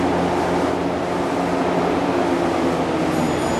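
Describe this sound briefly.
Shinano Railway 115-series electric train standing at the platform, humming steadily.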